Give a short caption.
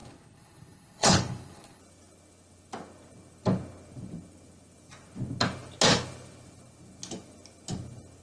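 Scattered sharp knocks and clicks at irregular intervals, with near quiet between them.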